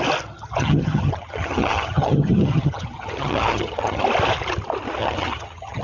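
Shallow river water sloshing and splashing around a person's legs as he wades, in surges about once a second.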